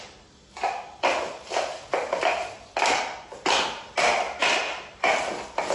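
Plastic cups knocking an ice cube back and forth across a plastic bin bag: a quick, uneven run of sharp taps and clacks, about two or three a second, each one dying away fast.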